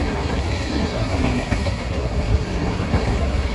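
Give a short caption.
Norfolk Southern freight train's cars (tank cars, refrigerated boxcars and centerbeam flatcars) rolling past close by: a steady rumble of steel wheels on the rails that swells and eases a little as the cars go by.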